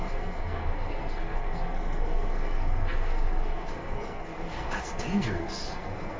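Steady mechanical hum inside a stationary train sleeper compartment, with a short murmured voice about two-thirds of the way through.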